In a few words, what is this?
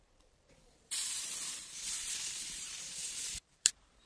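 hiss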